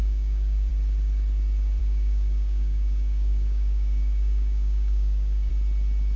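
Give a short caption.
Steady low electrical hum with a ladder of overtones above it and a faint thin high whine, unchanging throughout.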